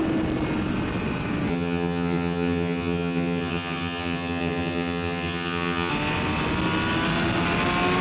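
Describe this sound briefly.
2012 BMW S1000RR's inline-four engine running hard on track.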